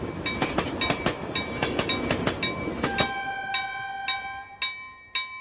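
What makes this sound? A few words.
train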